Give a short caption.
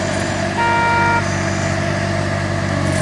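Green Climber LV600 remote-controlled tracked mower's Kohler engine running steadily under load while its MDB forestry mulcher head shreds heavy brush, a dense shredding noise over the engine's drone.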